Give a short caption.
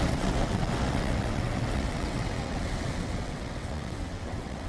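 Ocean surf breaking over shoreline rocks and washing back, a continuous rushing of water that swells and eases, with wind buffeting the microphone.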